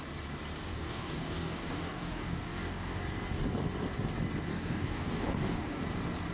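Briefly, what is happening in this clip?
Motor scooter riding in city traffic: engine noise and wind rushing on the microphone.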